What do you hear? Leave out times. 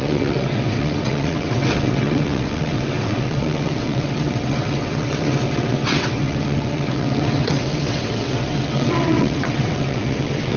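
Toilet paper production and packing machinery running with a steady hum, with a few short clicks and knocks from the packing work.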